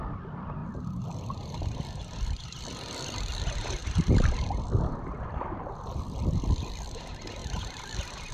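Water sloshing and slapping against a plastic kayak hull on a choppy sea, heard as an uneven low rumble on the microphone. There is a louder knock about three and a half seconds in.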